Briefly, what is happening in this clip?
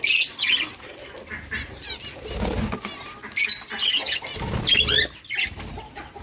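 Budgerigars chirping and chattering in many short, high calls, mixed with quick wing flutters and clicks.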